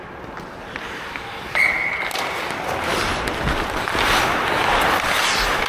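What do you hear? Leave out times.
Hockey skate blades carving and scraping the ice during play, with sticks and puck clacking, and players calling out.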